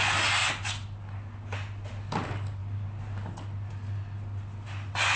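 Steam cleaner hissing as its brush nozzle is worked over a carpet. The steam cuts off about a second in, a few light clicks and knocks follow as the nozzle is handled, and the hiss starts again near the end.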